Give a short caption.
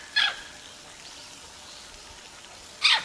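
Japanese macaques giving many short, high calls in quick runs while one monkey is attacked and chased.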